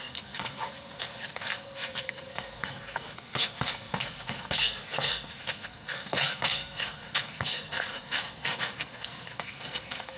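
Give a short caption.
Punches landing on a hanging heavy bag: sharp hits in quick flurries of a few blows.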